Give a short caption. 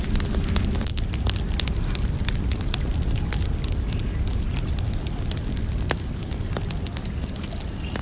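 Wood fire crackling, with frequent sharp pops and snaps over a low rumble of burning.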